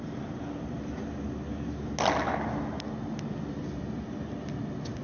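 A thrown baseball lands with one loud smack and a short echo about one and a half seconds in, followed by a few faint clicks, over a steady low hum.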